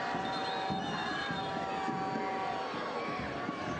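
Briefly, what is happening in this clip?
Football stadium crowd noise: many voices shouting and chanting together.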